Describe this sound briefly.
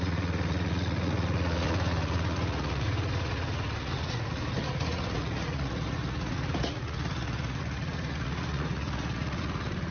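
Honda GX160 single-cylinder four-stroke petrol engine of a tracked dumper running steadily.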